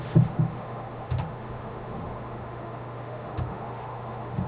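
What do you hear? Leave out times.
Scattered soft knocks and clicks from handling at a computer desk, over a steady low hum.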